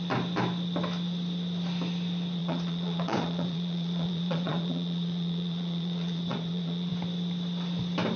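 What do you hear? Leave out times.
Hands kneading and pressing corn dumpling dough in a bowl.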